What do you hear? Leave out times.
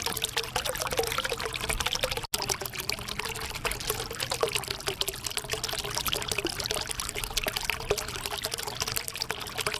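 Flowing water trickling and pouring steadily.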